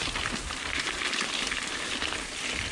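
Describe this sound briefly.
Mountain bike tyres rolling over a wet, stony gravel trail: a constant patter of small stone crunches and clicks, with a low rumble underneath.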